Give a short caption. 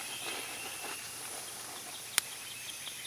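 Wood campfire crackling faintly, with a few sharp pops and snaps.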